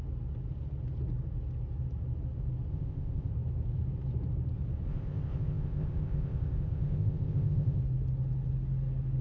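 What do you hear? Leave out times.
Interior noise of a car being driven on a wet road.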